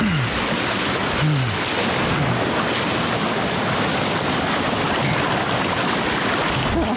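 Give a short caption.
River rapids rushing and splashing over boulders and a rocky bed, a steady even noise.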